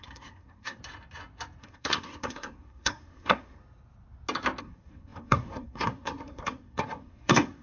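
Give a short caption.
Hand wrench clinking and clicking on steel bolts and the metal hitch bracket as the sprayer's mounting bolts are tightened: irregular sharp metallic clicks with short pauses between them.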